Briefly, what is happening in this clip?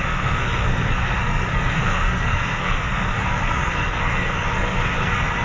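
The EMD 645F3 diesel prime mover of a MotivePower MP36PH-3C locomotive, heard from inside the locomotive and running loud and steady with the train under way. Faint high whining tones sit over its deep rumble.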